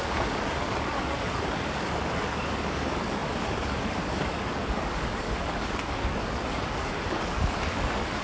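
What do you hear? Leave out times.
Landslide on a steep hillside: a loud, steady rushing roar of rock, mud and water pouring down the slope.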